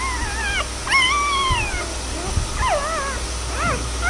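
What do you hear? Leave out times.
Newborn Labrador–German Shepherd mix puppies whimpering and squealing: a string of short, high cries that rise and fall, several overlapping.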